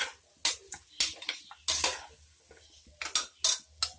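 Steel spoon stirring chicken pieces in an aluminium pressure cooker, knocking and scraping against the pot's sides in a string of sharp clinks.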